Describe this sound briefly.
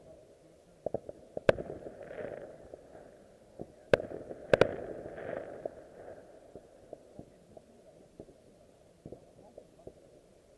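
Distant fireworks: many muffled bangs and pops at irregular intervals over a continuous low crackle.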